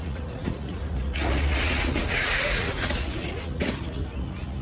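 Rustling and scraping of things being rummaged through in a box. It swells for a couple of seconds about one and a half seconds in, with a few faint knocks.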